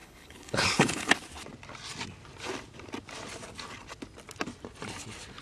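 Scuffling and rustling against cardboard as a hand grabs a green parrot in a box trap and draws it out. There is a harsh, noisy burst about half a second in, then scattered scratches and clicks.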